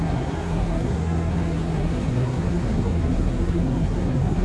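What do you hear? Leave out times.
Bucyrus-Erie 1250 walking dragline walking: a loud, steady heavy-machinery drone with a low hum.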